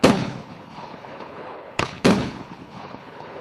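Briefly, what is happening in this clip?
A 100-shot, 1.25-inch consumer fireworks cake (battery) firing shot after shot.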